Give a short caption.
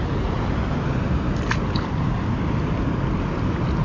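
Wind buffeting the microphone, a steady low rumble.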